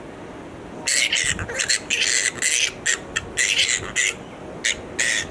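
Harsh, scratchy animal squawks, short calls coming several half a second in runs with brief pauses between them.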